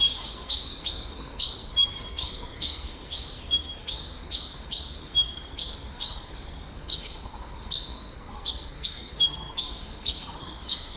水上, Puli Township, Nantou County - Birds singing
Birds singing, Next to the woods